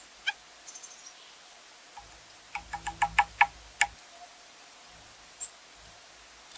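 Sharp taps of a white-breasted nuthatch's bill pecking at suet in a wooden log feeder: a quick run of about seven taps a little past the middle, with a few single taps before and after.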